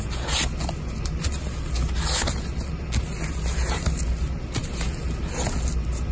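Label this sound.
record sleeves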